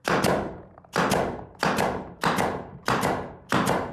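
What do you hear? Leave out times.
A pneumatic nail or staple gun firing sharp shots as a thin bent strip is fastened around the edge of a round board.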